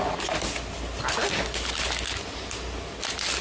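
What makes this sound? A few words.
packaging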